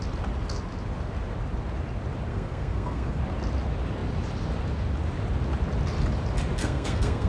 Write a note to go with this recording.
Fishing port side, Windy, Zoom H6 + Rode NT4